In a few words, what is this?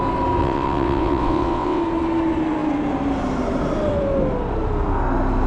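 electric motor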